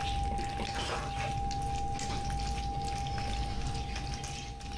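Wooden spatula stirring okra through a thick curd-and-masala gravy in a nonstick pan: soft wet scraping and squelching with scattered light clicks, over a steady thin tone.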